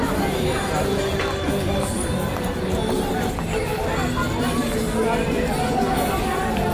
sao Paulo, Rua Gen. Cameira, shops and street vendors